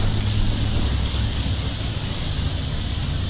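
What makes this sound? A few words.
rumble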